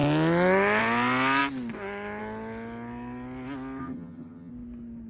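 Kawasaki Zephyr χ's inline-four with an RPM aftermarket exhaust revving hard through a gear. About one and a half seconds in, the pitch dips suddenly at an upshift, and the engine then holds a steadier note that grows fainter.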